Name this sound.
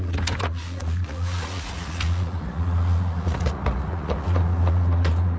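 door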